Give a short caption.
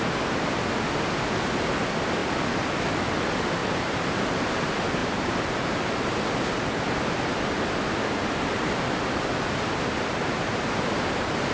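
Crystal River rushing over the falls below the mill: a steady, unbroken rush of whitewater.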